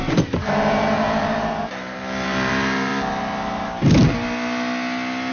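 A Mitsubishi street-race car's engine pulling hard under acceleration, its note slowly climbing in pitch and stepping down about one and a half seconds in as it shifts gear. Two short rushing whooshes come near the start and about three and a half seconds in.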